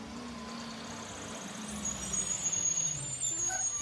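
Truck engine running, its pitch falling slowly, with a thin high whine joining about halfway through.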